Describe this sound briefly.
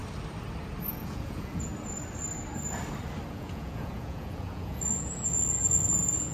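Street traffic.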